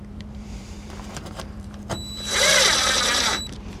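DeWalt cordless drill driving a screw through a hull strip plank into the frame: a click, then the motor runs with a high whine for about a second and a half before stopping.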